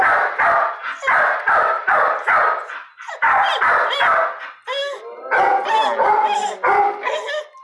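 Dogs barking in quick runs of several barks each, falling quiet about a second before the end.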